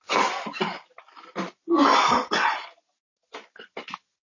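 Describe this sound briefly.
A person coughing and clearing their throat over a video-call microphone, in three short fits of harsh coughs with a few smaller sounds between them.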